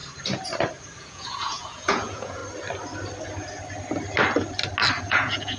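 Okra pods and a kitchen knife knocking on a wooden chopping board: a few light taps, then a run of sharper knocks in the second half as the knife begins chopping through the lined-up pods.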